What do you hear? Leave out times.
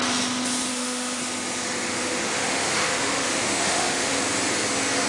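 Robotic sheet-metal bending cell running.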